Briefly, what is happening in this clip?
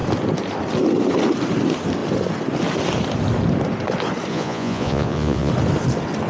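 Boards sliding and carving through deep fresh powder snow, a rushing hiss that swells and fades with the turns, with wind buffeting the camera microphone.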